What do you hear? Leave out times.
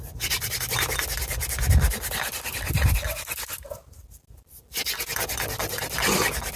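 Hand-drill fire by friction: a seep willow spindle twisted back and forth between the palms, its tip grinding in a cottonwood root fireboard to work up an ember.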